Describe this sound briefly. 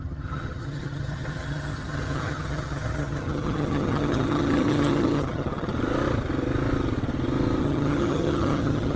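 Dirt bike engine running steadily at part throttle as the bike rides a trail, its pitch wavering a little with the throttle under a noisy rumble.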